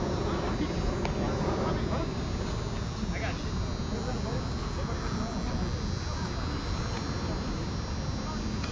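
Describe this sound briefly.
Indistinct voices of players talking and calling out across a softball field, over a steady low rumble.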